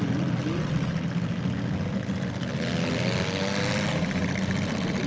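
Several demolition derby car engines running and revving together in a loud, steady din, with a rush of noise for about a second around three seconds in.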